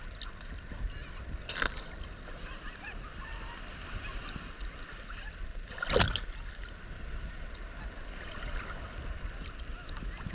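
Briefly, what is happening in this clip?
Seawater sloshing and lapping right against a camera held at the surface, with a low rumble of moving water and a handful of short sharp splashes.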